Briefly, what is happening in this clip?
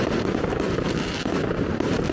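Fireworks: a dense, unbroken crackle of many rapid small bangs, loud and steady, with a few brief dips.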